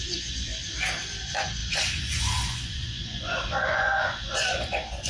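A rooster crowing faintly once, about three and a half seconds in, with a short second note just after. Light plastic clicks and taps sound here and there.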